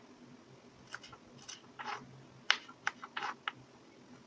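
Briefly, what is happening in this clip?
Kitchen knife cutting peeled shallots on a wooden cutting board: irregular sharp taps with a few short rasps, over a low steady hum.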